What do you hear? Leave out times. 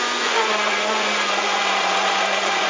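Countertop blender running, blending chopped bananas with frozen blueberries.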